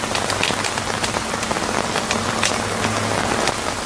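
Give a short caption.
Steady rain pattering on a tent roof.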